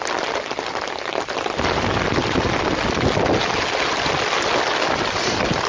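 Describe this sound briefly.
Heavy rain pattering onto flooded ground and standing water, a steady hiss of drops. It is louder.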